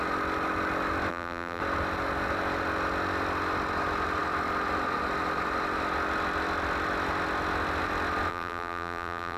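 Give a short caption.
Go-kart engine running steadily as the kart laps the track, heard from the kart itself.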